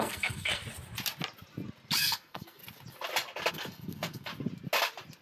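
Irregular clinks and knocks of metal hand tools and sockets being handled around a motorcycle engine on the workbench, with a short burst of noise about two seconds in.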